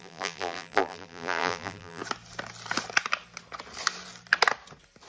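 Cardboard and plastic toy packaging being torn and crumpled open by hand, an irregular run of crackles and tears with a sharp crack about half a second in and a cluster of louder cracks near the end.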